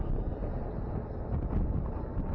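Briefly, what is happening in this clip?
Strong wind buffeting the microphone on a moving e-bike, a loud, steady rushing noise heaviest in the low range, with a few scattered clicks.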